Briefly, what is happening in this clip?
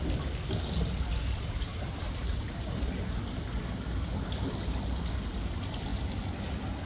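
Steady outdoor ambience of even, water-like noise with a low rumble underneath and a few faint clicks.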